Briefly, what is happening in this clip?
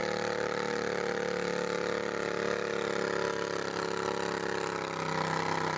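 Garden tractor engine running steadily at a fairly constant pitch.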